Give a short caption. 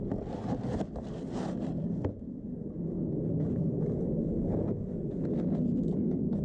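Plastic scoop digging and scraping into grain in a clear plastic storage bin.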